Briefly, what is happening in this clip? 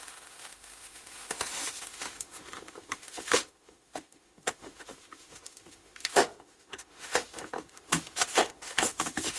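Double-sided adhesive tape being handled: pulled off the roll, torn and its backing peeled, with irregular crinkling and crackles.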